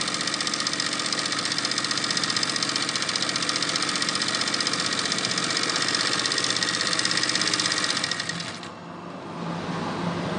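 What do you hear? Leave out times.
Household sewing machine running steadily at speed, stitching free-motion machine embroidery.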